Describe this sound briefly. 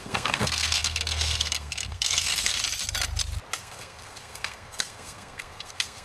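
Aluminium tent poles clinking and clattering against each other as the bundle is handled, with rustling of the nylon pole bag.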